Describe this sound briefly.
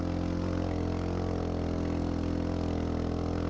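Linhai 400S Dragonfly ATV's single-cylinder engine running through a cheap replica Akrapovic aftermarket exhaust.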